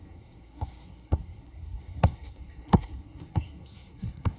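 A basketball being dribbled on a paved driveway: about seven sharp bounces, unevenly spaced.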